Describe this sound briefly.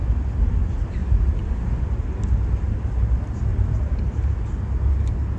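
Steady low outdoor rumble, with a few faint small clicks scattered through it.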